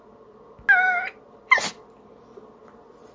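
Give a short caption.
Toy poodle giving a short, high-pitched whine.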